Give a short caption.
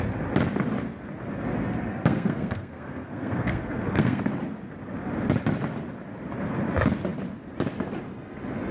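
Aerial firework shells bursting in rapid succession.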